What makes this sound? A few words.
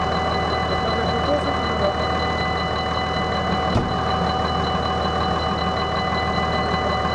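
level crossing bell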